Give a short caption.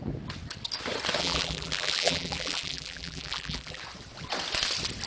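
Water splashing and sloshing as a dog jumps into a backyard pool and paddles around.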